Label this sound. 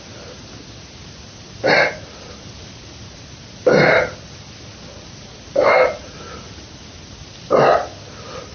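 exhalation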